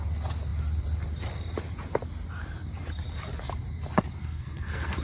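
A few light, sharp clicks and knocks of brake pads and caliper parts being handled, the loudest a little over three and a half seconds in, over a steady low hum.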